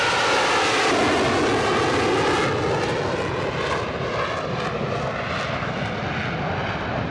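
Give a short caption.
F-35B Lightning II's Pratt & Whitney F135 jet engine running as the jet flies low past in short-takeoff/vertical-landing mode with its lift fan engaged.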